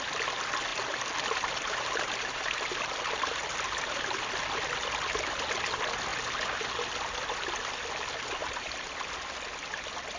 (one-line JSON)
{"title": "Yongxing Rd., Xindian Dist., New Taipei City - Water sound", "date": "2012-02-21 14:47:00", "description": "Water sound\nZoom H4n+Rode NT4", "latitude": "24.94", "longitude": "121.54", "altitude": "49", "timezone": "Asia/Taipei"}